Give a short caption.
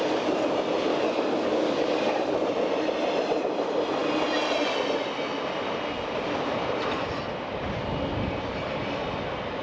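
Freight train cars rolling past close by.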